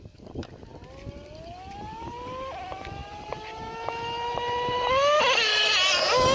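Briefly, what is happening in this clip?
Traxxas Revo 3.3 nitro RC monster truck's small two-stroke glow engine screaming at full throttle.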